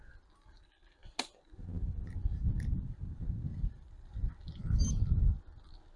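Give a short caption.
Wind buffeting the microphone of a moving bicycle, rising and falling in gusts as it rides off along a lane.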